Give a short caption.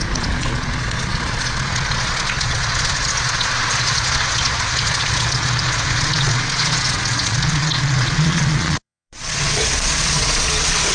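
Flour-coated piau fish fillets deep-frying in hot oil in an enamel pan: a steady sizzle with small crackles.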